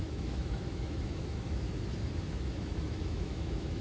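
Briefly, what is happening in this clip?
Cabin noise inside an Airbus A320-family airliner descending to land: the engines and rushing air make a steady, deep, even rumble, with a faint steady whine over it.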